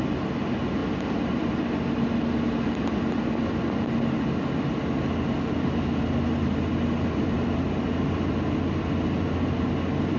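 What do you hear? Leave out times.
Steady road and engine noise of a moving vehicle, heard from inside its cabin: a low rumble of tyres and engine with faint held engine tones.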